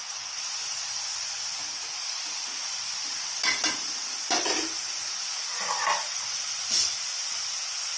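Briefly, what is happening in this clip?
Freshly dropped murukku dough deep-frying in hot peanut oil, a steady sizzle of hard bubbling.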